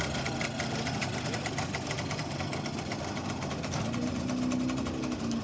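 Messerschmitt bubble car's single-cylinder two-stroke engine running steadily at idle.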